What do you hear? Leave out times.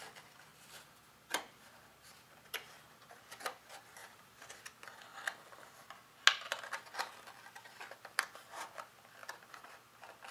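Paperboard candy box being folded and assembled by hand.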